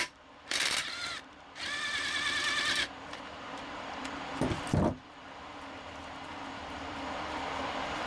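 Electric impact driver spinning a bolt in the engine block's threaded hole to clean the threads: it stops just as the sound opens, gives a short burst about a second in, then runs for about a second with a wavering whine. A couple of heavy thumps follow near the five-second mark.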